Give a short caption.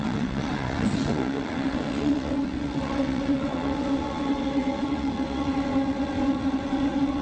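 High-speed rolling noise heard inside a double-deck passenger coach.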